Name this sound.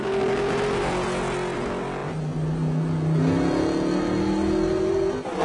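race car engine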